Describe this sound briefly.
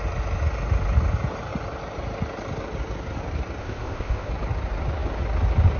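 Farm tractor's diesel engine running as it works the ice surface of an outdoor rink.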